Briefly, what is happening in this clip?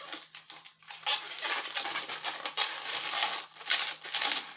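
Long latex modelling balloon being twisted by hand, rubbing and squeaking in quick runs of strokes.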